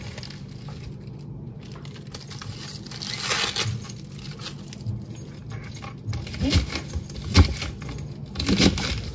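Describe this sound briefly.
Freshly sliced green cabbage being handled on a wooden cutting board: crisp rustling and crunching of the leaves as they are gathered and pushed together.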